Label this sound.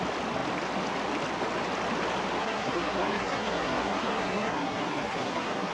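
floodwater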